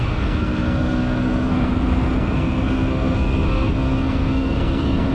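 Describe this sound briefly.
Bajaj Pulsar NS160's single-cylinder four-stroke engine running under way at road speed, about 70–90 km/h. Its note holds steady for stretches and shifts in pitch a few times as the throttle and gears change.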